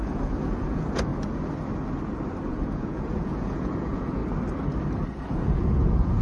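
Car driving, heard from inside the cabin: a steady low rumble of road and engine noise, with a sharp click about a second in. The rumble grows louder near the end.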